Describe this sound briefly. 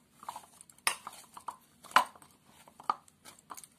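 Wheat-flour dough being kneaded by hand in a white bowl.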